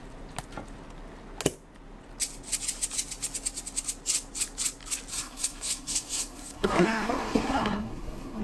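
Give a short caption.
Kitchen handling sounds: scattered light knocks and clicks.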